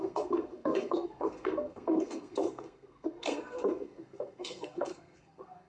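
Wooden hand churn (madhani) worked through buttermilk, cream and ice in a steel pot: irregular sloshing strokes with the stick knocking on the pot, two or three a second at first, then fewer and dying away near the end. This is the last stage of hand-churning butter, stirred with ice so the butter sets and rises while the buttermilk settles.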